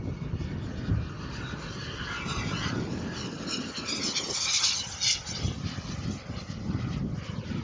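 Model jet turbine of a SebArt Avanti XS RC jet flying past: a rushing whine that swells to its loudest about four seconds in, then fades away, with wind gusting on the microphone underneath.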